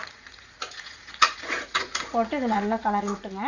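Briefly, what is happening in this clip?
Metal spoon stirring macaroni in an aluminium kadai, scraping and clinking against the pan.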